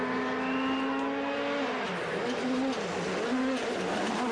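Hyundai i20 WRC rally car's turbocharged four-cylinder engine approaching at high revs. It holds one steady note for about two seconds, then the pitch dips and climbs again several times as it comes closer.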